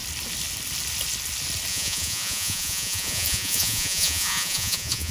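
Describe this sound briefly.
Cooking oil sizzling on a fire-heated stone, with chopped garlic and red chillies frying in it; a steady hiss with many fine crackles sets in just after the oil is poured and gets a little louder later on.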